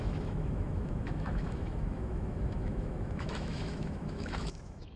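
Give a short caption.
A big smallmouth bass splashing in the water beside a fishing kayak as it is fought and netted, over a steady low rumble of wind on the microphone.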